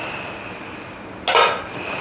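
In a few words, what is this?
paper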